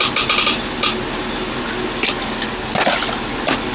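Cardboard trading-card hobby boxes being handled and shifted on a table: a few light knocks and scuffs, the loudest about three seconds in.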